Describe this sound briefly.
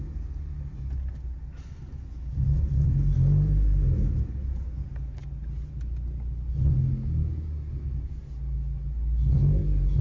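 9th-generation Honda Civic Si's 2.4-litre four-cylinder with an aftermarket downpipe and exhaust, heard from inside the cabin while driving slowly.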